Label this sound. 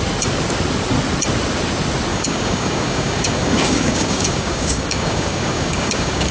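ticking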